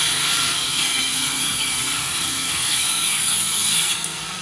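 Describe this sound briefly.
Electric angle grinder with a cutoff disc cutting through a steel ball bearing held in a vise.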